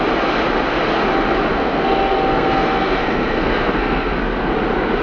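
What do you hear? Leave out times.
Jet engines of Japan's government Boeing 747-400 running at high power: a loud, even roar.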